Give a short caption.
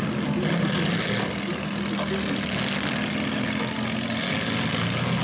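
Demolition derby car engines held at high revs under load while the cars push against each other.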